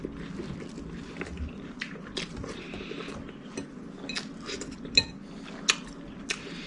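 A person chewing food with the mouth open: irregular wet clicks and smacks, a few sharper ones about four and a half and five and a half seconds in.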